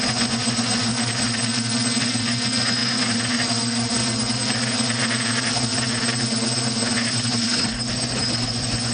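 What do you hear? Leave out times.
Steady drone of the engine and propellers of the aircraft carrying the camera, recorded on board.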